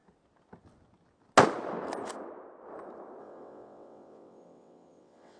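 A single scoped hunting rifle shot, with a long echo fading over about three seconds. Two short sharp clicks follow just after the shot.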